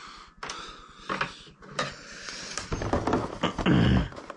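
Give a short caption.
Hands handling toy packaging: light clicks and rustling.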